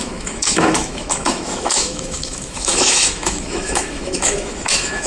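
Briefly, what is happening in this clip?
Close-miked eating sounds: wet lip smacks and chewing clicks while eating rice and a fried battered chilli by hand.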